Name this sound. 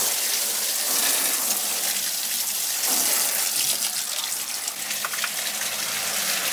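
water spray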